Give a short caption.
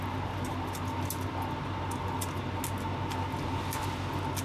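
Fingers peeling and pulling apart raw mirugai clam flesh during cleaning, making many small wet, sticky clicks and squelches over a steady low hum.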